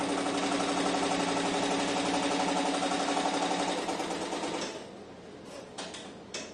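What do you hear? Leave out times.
Barudan multi-needle embroidery machine stitching a logo onto a cap on its cap frame: a steady, rapid needle-and-hook clatter.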